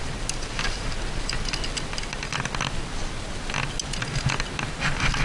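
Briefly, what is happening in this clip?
Irregular light scrapes and small clicks of a rock climber moving on the rock: hands and rock shoes brushing and tapping the rock face, with climbing gear clinking now and then.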